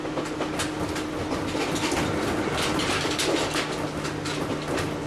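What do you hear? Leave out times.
Ohmi Railway 800 series electric train heard from inside motor car MoHa 1809 while running: a steady hum under the running noise, with irregular clicks and clatter of the wheels over rail joints.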